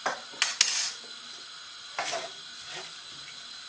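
A spoon clinking sharply against a small ceramic salt pot several times in the first second and once more about two seconds in, as salt is added to rice in a pan, followed by a wooden spatula lightly knocking in a ceramic frying pan as the rice is stirred.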